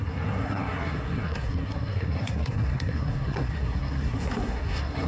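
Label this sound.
traffic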